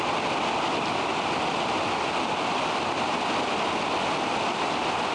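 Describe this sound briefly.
River water flowing over granite ledges and small rapids.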